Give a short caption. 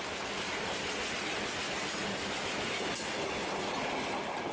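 Coal-loaded open freight wagons rolling past close by.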